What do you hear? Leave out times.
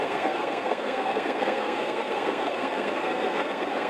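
Electric stone grain mill grinding wheat into flour.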